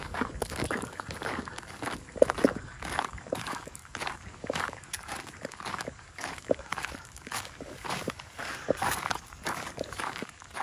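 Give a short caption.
Footsteps of people hiking a rough trail: irregular crunching and scuffing steps.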